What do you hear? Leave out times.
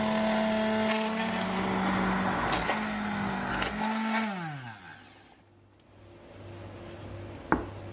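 Immersion stick blender running in a pot, puréeing cooked tangerines in syrup: a steady motor whine with the churn of the thick mixture.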